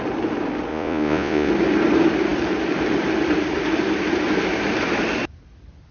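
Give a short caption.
Vitamix blender motor and blades churning a thick load of frozen fruit into a smoothie, switched on at low speed while a tamper pushes the fruit down.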